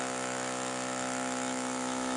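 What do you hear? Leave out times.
MVVS 8cc (.49) two-stroke glow engine swinging a 13x5 Zinger prop, running extremely rich just after a cold start.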